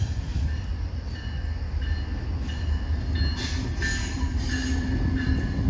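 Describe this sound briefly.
Diesel-hauled intermodal freight train approaching and starting to pass, its low rumble growing steadily louder.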